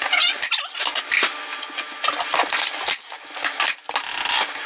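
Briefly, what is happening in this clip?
Hand staple gun firing staples through speaker grill cloth into an MDF ring.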